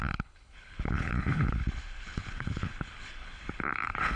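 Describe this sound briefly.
Pedal-driven grain mill grinding buckwheat.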